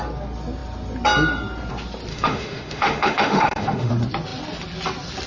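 A metal clink with a brief ring about a second in. Then a wooden spatula and tongs clack and scrape in a frying pan as food sizzles, with a quick run of sharp clacks in the middle.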